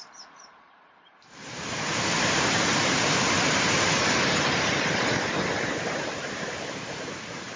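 White-water river rushing over rapids, starting suddenly about a second in and easing slightly toward the end.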